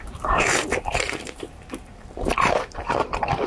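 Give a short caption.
Close-miked crunching and chewing of a breaded fried chicken cutlet dipped in sauce: several loud crunchy bites at irregular intervals over continuous crackly chewing.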